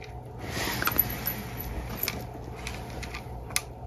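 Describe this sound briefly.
Domestic cat crunching dry kibble from a bowl: faint, irregular crunches and clicks.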